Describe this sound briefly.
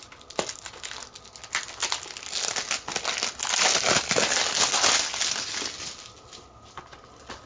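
Packaging of a 4K Blu-ray combo pack being handled and unwrapped: scattered crackles.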